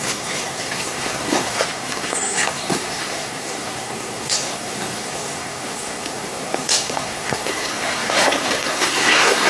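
Rustling of a roll-top backpack being closed and fastened, with two sharp clicks a couple of seconds apart as its plastic buckles snap shut. Heavier rustling near the end as the pack is swung onto the shoulders.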